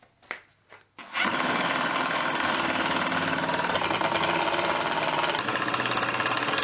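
12-volt Bosch cordless impact driver hammering steadily as it drives wood screws, starting about one and a half seconds in.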